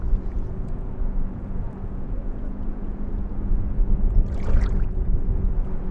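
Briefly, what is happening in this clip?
Small waves lapping at a rocky lakeshore.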